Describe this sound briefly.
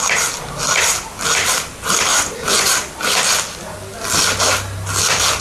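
Small kitchen knife slicing through a raw cabbage into long thin shreds.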